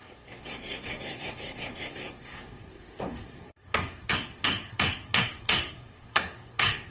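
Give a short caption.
Hand-tool work on wood.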